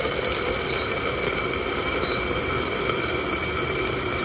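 Hamburger patty frying in a covered stainless steel pan: a faint, steady sizzle muffled by the lid, with a light knock as the lid is set down at the start.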